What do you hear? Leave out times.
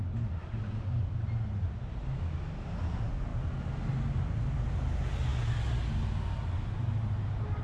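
Street traffic: a steady low rumble of engines with several vehicles passing close by, each a rising and fading swish.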